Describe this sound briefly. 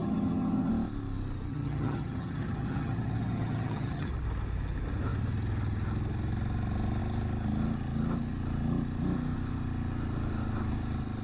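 850 cc Polaris ATV engine running under way on a gravel track, heard from on board over a steady rush of wind and tyre noise.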